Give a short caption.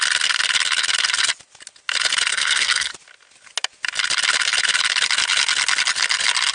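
Metal hand plane taking rapid, repeated cutting strokes along a rough wooden beam, a run of rasping shavings.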